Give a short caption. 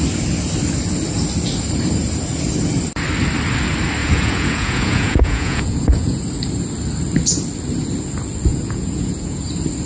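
Forest insects buzzing steadily at a high pitch.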